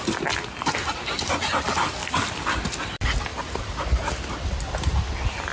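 A dog panting in short, quick breaths, with a low rumble joining about three seconds in.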